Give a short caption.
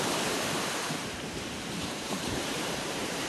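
Small sea waves breaking and washing up a sandy beach.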